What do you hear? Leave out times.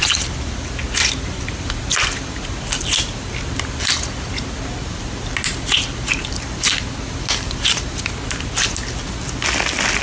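Glossy red slime squeezed and kneaded in the hands, making sticky clicks and pops at irregular intervals.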